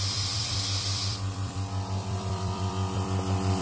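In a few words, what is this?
vacuum pump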